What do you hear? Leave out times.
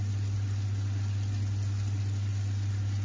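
Burger patties sizzling on an electric griddle over a loud steady low hum.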